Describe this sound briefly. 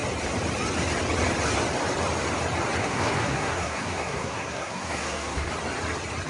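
Multi-storey apartment building collapsing in an earthquake.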